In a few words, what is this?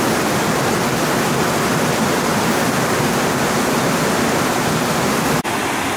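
stream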